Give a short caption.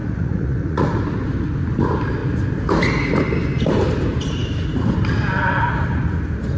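Tennis ball being struck by rackets and bouncing on the court.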